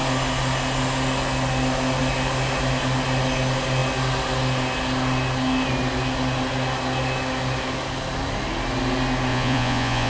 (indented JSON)
{
  "title": "paris, noisiel, allee boris vian, air blower",
  "date": "2009-10-13 16:02:00",
  "description": "two street workers clean the market place with air blower in the early morning\ninternational cityscapes - social ambiences and topographic field recordings",
  "latitude": "48.84",
  "longitude": "2.61",
  "altitude": "96",
  "timezone": "Europe/Berlin"
}